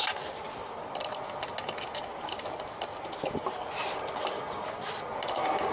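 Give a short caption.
Small handling and screwdriving noises on a wooden part with a metal coil spring.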